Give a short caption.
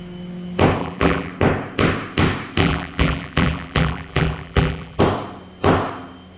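Small 8-ounce claw hammer driving a nail into a pine board: four quick taps to set the nail.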